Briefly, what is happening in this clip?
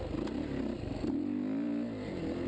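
Kawasaki dirt bike engine racing, heard up close from the rider's onboard camera. The engine note keeps rising under throttle and dropping back as the rider shifts and rolls off, over and over.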